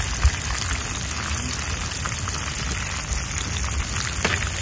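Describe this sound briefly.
Fish fillets frying in hot oil in a pan on a portable gas camp stove.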